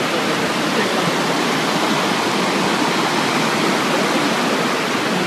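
River water rushing steadily in a shallow sheet over a broad, flat bedrock shelf, a constant even hiss of flowing water.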